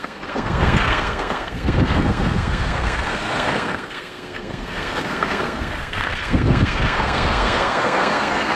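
Wind rumbling over a GoPro's microphone during a downhill run on a snowy slope, surging and easing every second or two, mixed with the hiss of snow sliding underneath.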